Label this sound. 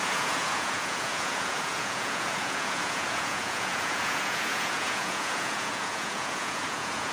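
rain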